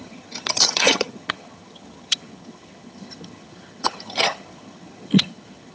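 Bearded dragon's claws scratching at and tapping on a computer monitor: a few short scratchy scrapes and sharp single taps, the loudest tap near the end.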